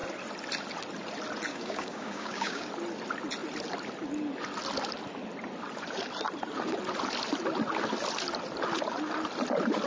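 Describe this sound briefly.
Stand-up paddleboard being paddled across calm sea water.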